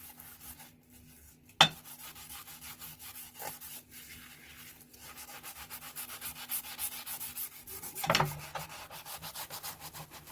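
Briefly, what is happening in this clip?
Wet scrubbing of a steel scissor blade with a scouring pad in a glass dish of soapy liquid: a fast, steady scratching rub.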